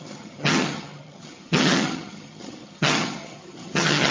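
Slow processional drum beats, four hard strokes about a second apart in an uneven, march-like cadence, each dying away quickly.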